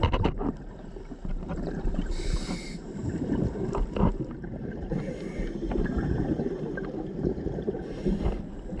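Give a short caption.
Scuba dive heard through an underwater camera housing: a steady muffled low rumble of water.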